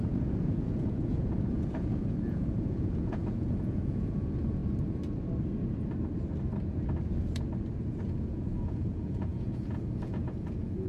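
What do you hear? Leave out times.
Cabin noise of an Airbus A330-300 on its landing rollout: a loud, steady rumble from the engines and the wheels on the runway, with light rattles from the cabin.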